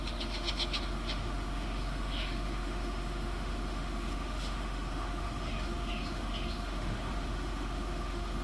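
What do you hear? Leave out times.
A vehicle engine idling steadily, a constant hum of several steady tones.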